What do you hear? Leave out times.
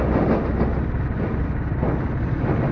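Low engine rumble and road noise of a moving vehicle, heard from on board.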